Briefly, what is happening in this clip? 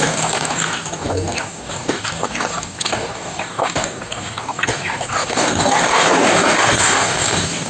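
Water splashing and sloshing as a person enters the river and swims, in two longer spells of splashing, the first right after two short voice calls.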